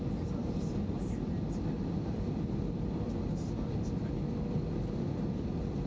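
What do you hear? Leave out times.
Airbus A320-200 cabin noise on approach with flaps extended: a loud, steady rumble of the engines and rushing air, with a steady hum running over it.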